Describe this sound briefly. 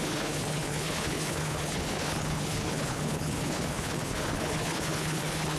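Steady low hum over an even hiss, unchanging throughout.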